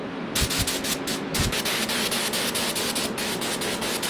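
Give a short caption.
Compressed-air spray gun spraying paint onto a motorcycle fuel tank, its hiss starting and stopping again and again as the trigger is pulled and released, over a steady low hum.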